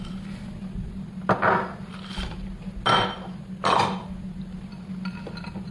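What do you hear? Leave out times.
Metal spoon clinking and scraping against a glass bowl while stirring a thick cottage-cheese mixture.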